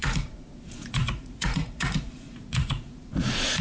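Computer keyboard keystrokes: a handful of sharp key clicks in small groups with short pauses between, as code is cut and the cursor moved in a text editor.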